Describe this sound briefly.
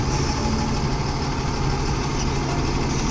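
Diesel engine of a Tata truck pulling a car-carrier trailer, running steadily at low revs while the rig manoeuvres slowly, a constant low rumble.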